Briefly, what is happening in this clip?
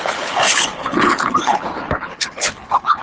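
A dog's noises amid scuffling and knocking.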